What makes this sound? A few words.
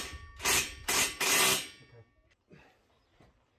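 hand tool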